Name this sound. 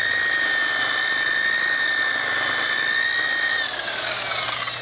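car polisher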